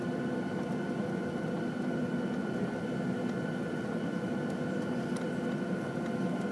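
Steady cabin noise inside a taxiing Boeing 737-700: its CFM56 engines at low taxi power give a constant hum with several steady high whining tones.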